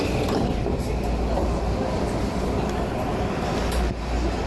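Steady low rumble of a subway train standing at a station platform, heard from inside the car, with a sharp thud about half a second in as the doors close. A few faint clicks follow.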